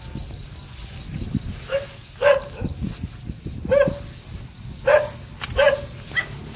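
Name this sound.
dog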